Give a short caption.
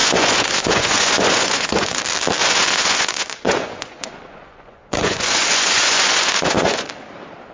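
Weco Daredevil consumer firework battery firing: a dense rush of hissing shots with many sharp bangs in quick succession, broken by a few short pauses.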